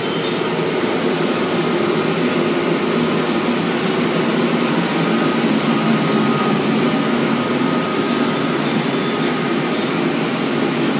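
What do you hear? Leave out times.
Laser cutting machine running.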